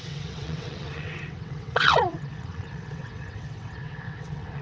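Grey francolin giving one short, loud call that slides downward in pitch, about one and a half seconds in, with a fainter short falling note at the very start. A steady low hum runs underneath.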